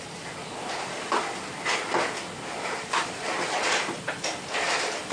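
Back case of a Samsung Galaxy Tab 3 tablet being pried off around its edge: sharp clicks as the little retaining clips let go, four louder ones spread over a few seconds among fainter scrapes and ticks.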